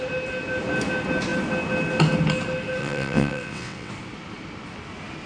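MTR C-Train door-closing warning sounding as rapid steady beeping for about three and a half seconds while the train doors and platform screen doors slide shut, with two knocks as the doors close, the first about two seconds in.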